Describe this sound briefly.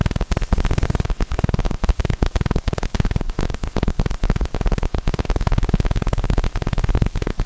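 Steady electrical hum and hiss from a nest camera's audio feed, broken by many brief dropouts.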